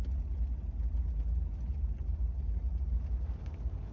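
Steady low rumble of a car on the move, heard from inside the cabin: engine and road noise.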